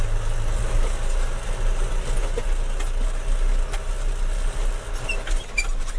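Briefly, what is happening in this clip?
1994 John Deere 6200's 3.9-litre four-cylinder turbo diesel running steadily under load while the tractor is driven, heard from inside the cab. It has a strong low drone, with a few faint clicks.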